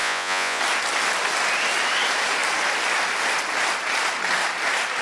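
Large theatre audience applauding: dense, steady clapping that swells up at the start, in response to a comedian's joke.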